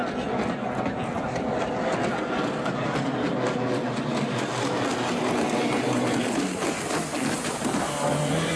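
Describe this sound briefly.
Kyotei racing boats' two-stroke outboard engines running at speed with a steady high drone.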